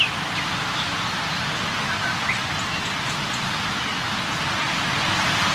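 Steady wind rustling through foliage, with a few short, scattered bird chirps; the loudest chirp comes right at the start.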